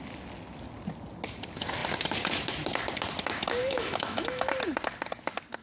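A few people clapping, starting suddenly about a second in as uneven, closely spaced claps that carry on to the end. Two short pitched calls rise and fall over the clapping near the end.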